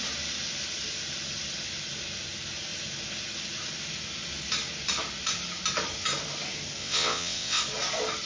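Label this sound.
stir-frying food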